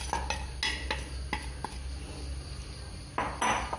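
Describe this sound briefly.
A steel spoon clinking and scraping against a glass bowl and a steel pot as flour is tipped out.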